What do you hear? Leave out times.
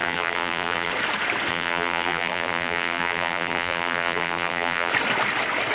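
Flowing water running steadily, an even rush without pauses.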